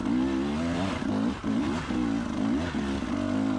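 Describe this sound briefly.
Enduro dirt bike engine revving up and down over and over as it is worked under load on a rocky climb.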